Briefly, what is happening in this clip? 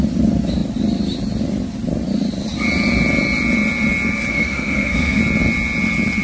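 Cat crouched over a mouse it has caught, giving a low, continuous growling rumble as it guards its prey.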